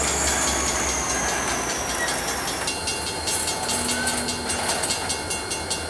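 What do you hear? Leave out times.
Freight train's covered hopper cars rolling past on steel wheels.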